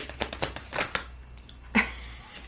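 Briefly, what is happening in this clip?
A tarot deck being shuffled by hand.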